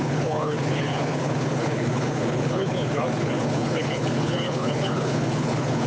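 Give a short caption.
1973 Pontiac Trans Am V8 idling steadily, heard close under the hood beside the belt-driven AC compressor.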